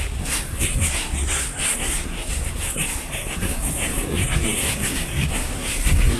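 Wind buffeting the microphone as a low, steady rumble, with faint rubbing and scuffing steps from the camera being carried along at a walk.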